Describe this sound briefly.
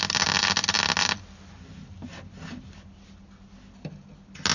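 MIG welder plug-welding holes in a Classic Mini's steel cross member.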